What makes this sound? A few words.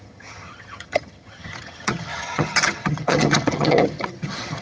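fishing gear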